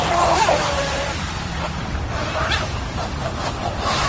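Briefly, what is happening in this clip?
Radio-controlled model boat running fast across a pond: its motor whines, rising and falling with the throttle, over the hiss of water and spray off the hull.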